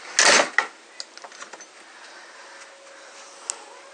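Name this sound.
cat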